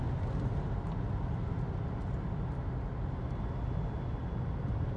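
Steady low road and tyre noise inside the cabin of a CODA electric car coasting in neutral at track speed, with no engine sound.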